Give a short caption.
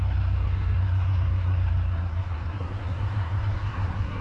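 MTZ-82 tractor's four-cylinder diesel engine running steadily, a deep rumble whose note shifts now and then.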